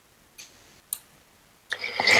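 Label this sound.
clicks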